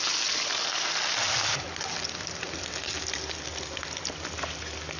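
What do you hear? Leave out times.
Tiny frogs deep-frying in a wok of hot oil: a steady sizzling hiss.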